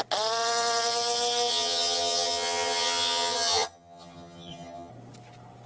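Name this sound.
power drill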